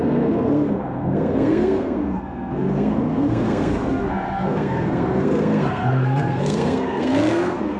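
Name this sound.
car engine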